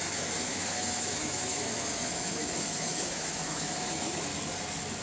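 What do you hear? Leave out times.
Steady, high-pitched hissing background noise of an indoor shopping centre.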